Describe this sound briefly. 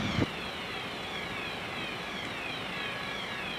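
Fire engines running at the scene.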